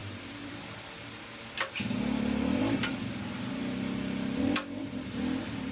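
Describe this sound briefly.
Wasino 550 lathe being shifted through its headstock gear changes.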